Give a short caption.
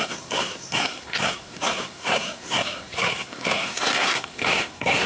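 A coconut half scraped by hand against the toothed blade of a stool-mounted coconut grater, shredding the white flesh.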